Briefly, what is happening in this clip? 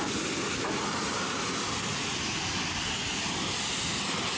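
Pressure washer jet spraying the steel panels and frame of a New Holland BC5070 square baler.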